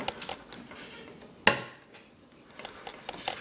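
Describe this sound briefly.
Insulated wire being handled and pulled through a homemade aluminium wire-stripping machine: scattered metallic clicks and knocks with scraping and rustling.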